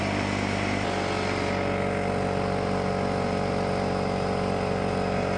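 Porter-Cable pancake air compressor's oil-free pump running steadily under load, drawing about 930 watts from a battery power station; its tone shifts slightly about half a second in.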